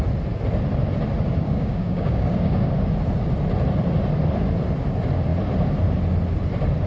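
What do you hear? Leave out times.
Freight train of autorack cars rolling across a steel deck-truss railway bridge: a loud, steady rumble of wheels on rail and bridge.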